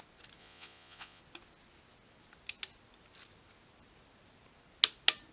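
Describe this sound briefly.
Click-type torque wrench clicking as the oil pump housing bolts reach their set torque of 18 foot-pounds.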